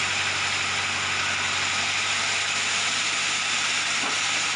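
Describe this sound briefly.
Large vertical band sawmill running, its drive humming steadily while the blade rips a timber beam lengthwise for door-frame stock.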